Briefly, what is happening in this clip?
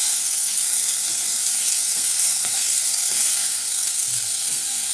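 Fried rice with chopped omelette sizzling in a nonstick frying pan as a wooden spatula stirs and turns it: a steady frying hiss with a few light knocks and scrapes of the spatula against the pan.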